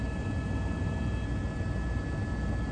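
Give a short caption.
Helicopter in steady cruising flight heard from inside the cabin: a constant low rotor and engine drone with a steady high turbine whine over it.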